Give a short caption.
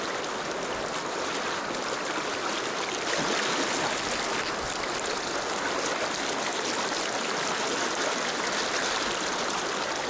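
Steady rush of fast, shallow river water in a riffle.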